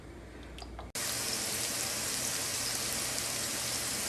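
Tortilla strips frying in hot oil in a pan: a steady sizzle with fine crackling. It starts abruptly about a second in, after a moment of quiet low hum.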